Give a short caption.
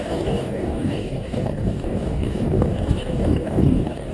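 Mountain bike rolling over a rough trail: a continuous rumble with rapid rattling and knocking from the bike, and wind buffeting the microphone.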